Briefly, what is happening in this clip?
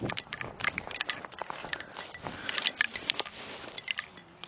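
Footsteps swishing and crunching through short grass as a person walks across a field, with scattered rustling and knocks of handling.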